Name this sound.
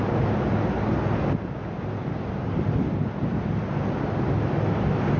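ship engine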